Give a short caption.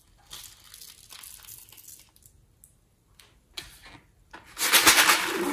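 Close-up handling of slime-filled rubber balloons over a glass bowl: the balloons are cut open and squeezed, and the rubber rubs and crinkles.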